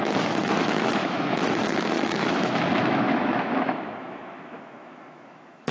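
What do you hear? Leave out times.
Daytime aerial fireworks.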